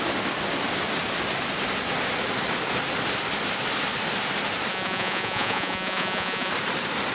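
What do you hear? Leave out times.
Muddy flash-flood water from a swollen monsoon stream rushing through a street: a loud, steady rushing.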